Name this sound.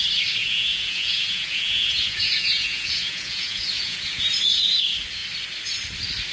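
birds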